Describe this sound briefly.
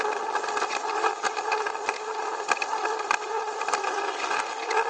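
Plarail battery toy train's small electric motor whirring steadily as it runs along plastic track, with frequent clicks of the wheels over the track joints.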